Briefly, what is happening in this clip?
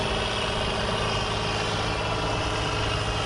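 Fendt Favorit tractor's diesel engine running steadily under heavy load as it drags a weight-transfer pulling sled down the track.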